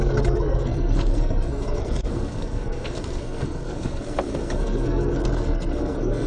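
Car engine running and tyres rolling over a rutted dirt track, heard from inside the cabin, with scattered small knocks and rattles as it bumps along.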